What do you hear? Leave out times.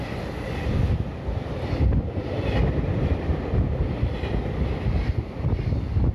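JR Freight EF210 electric locomotive and its container wagons passing through a station at speed: steady rumble of the train.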